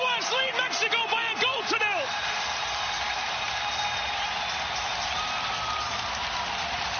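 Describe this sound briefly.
Stadium crowd noise from a televised soccer match: a steady crowd din with individual voices rising and falling above it, and a broadcast commentator speaking at times.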